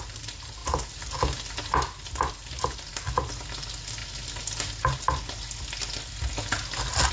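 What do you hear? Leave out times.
Kitchen knife chopping on a plastic cutting board in runs of quick strokes with short pauses, over the steady sizzle of small anchovies frying in oil in a pan.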